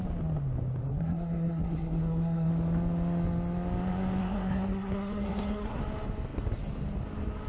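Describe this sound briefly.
Race car engine heard from inside the open, roll-caged cockpit, running hard at high revs at track speed.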